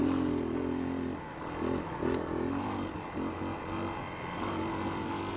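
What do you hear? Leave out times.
Motor vehicle engine running and revving, its pitch rising and falling.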